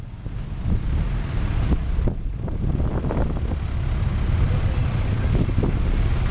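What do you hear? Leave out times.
Engine and road noise heard from a moving vehicle driving through town traffic, a steady rumble with some wind on the microphone.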